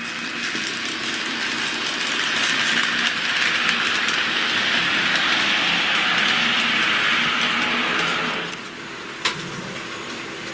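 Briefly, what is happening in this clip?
TT-gauge model train rolling along the layout track, with a steady rush of wheels on rail that grows louder as the wagons pass.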